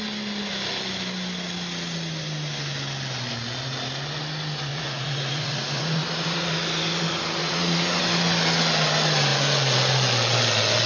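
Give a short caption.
Turbocharged diesel engine of a Super Farm pulling tractor running flat out under full load as it drags a weight-transfer sled. Its pitch sags steadily as the sled bears down.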